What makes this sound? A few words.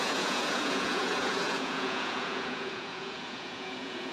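passenger train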